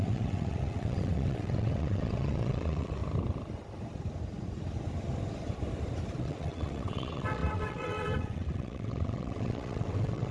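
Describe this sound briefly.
Motorcycle running on the road with a steady low engine and wind rumble.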